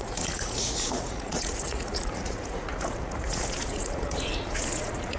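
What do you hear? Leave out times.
Close-miked eating sounds: chewing and wet mouth noises with many small clicks, along with the squish of rice being mixed with curry by hand on a steel plate.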